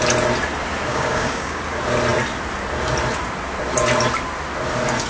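Electrolux Turbo Economia 10 kg (LTD11) top-load washing machine agitating a bedspread in water, running quietly. Water sloshes and splashes in the tub, and a soft motor tone rises and falls about once a second with each agitator stroke.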